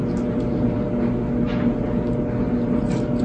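Steady low hum in the room, with a few faint small clicks from fingers working at the cap of a small ink bottle.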